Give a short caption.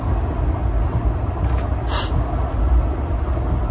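Inside a moving passenger train carriage: the steady low rumble of the train running on the rails. Several sharp clicks cut through it.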